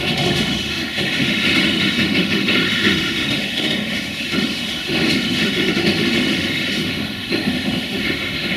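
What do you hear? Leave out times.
Container freight train wagons rolling past, their wheels clicking rhythmically over rail joints.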